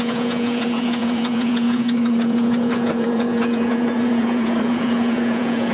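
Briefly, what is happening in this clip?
The replica Mary Ann, a small vertical-boiler steam locomotive, works steadily closer with steam hiss and engine noise that grow louder.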